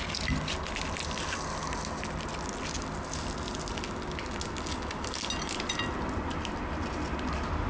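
Crisp crust of a flour-battered fried chicken thigh crackling as it is torn apart by hand: scattered small crackles, one sharp one near the start and a quick cluster a little past halfway.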